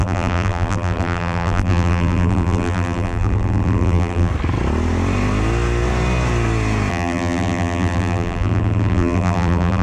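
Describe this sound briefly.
A racing ATV's engine revving up and down with the throttle over a twisting dirt trail.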